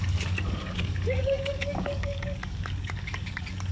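A hen gives one drawn-out, level call lasting over a second, starting about a second in, over scattered light clicks and a steady low hum.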